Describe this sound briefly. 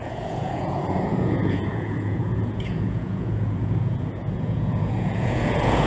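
Road traffic noise heard from a bicycle moving along a city street.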